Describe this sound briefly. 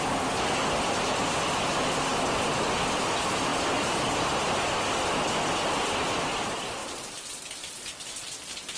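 Heavy thunderstorm downpour: a loud, steady rush of rain.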